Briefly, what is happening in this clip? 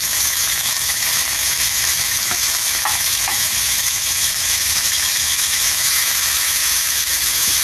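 Shrimp frying in olive oil and butter in a nonstick pan: a steady sizzle, with a few light clicks as more shrimp are laid in with metal tongs.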